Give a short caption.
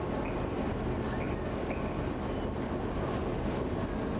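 Steady low rumble and hum of the icebreaker Aurora's engines and ship machinery as she gets under way, with a faint steady whine above it.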